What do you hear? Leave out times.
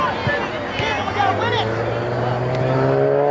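Distant shouts and calls from players and spectators across an open soccer field.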